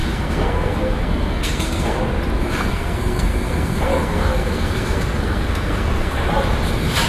南台路197號, Sanmin Dist., Kaohsiung City - Hostel in a small alley
Hostel in a small alley, Traffic sound, Finish cleaning, Pumping motor noise
Kaohsiung City, Taiwan, 8 May 2018